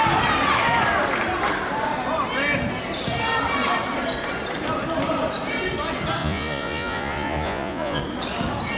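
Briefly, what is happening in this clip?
Basketball being dribbled on a hardwood gym court, with short high sneaker squeaks, over crowd chatter in a large echoing hall.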